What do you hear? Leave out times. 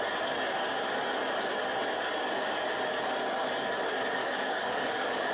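Propane gas forge burner running with a steady hiss.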